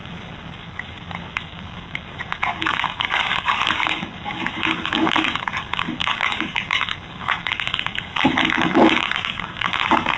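Thin clear plastic bag around a set of earphones crinkling as fingers work it open, in irregular bursts of crackles that begin about one and a half seconds in. A steady low hum runs underneath.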